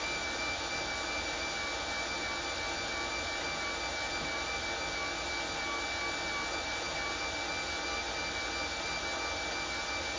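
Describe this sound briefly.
Cyclus2 ergometer with the mounted road bike's drivetrain turning: a steady whirring hum with a thin, high, constant whine.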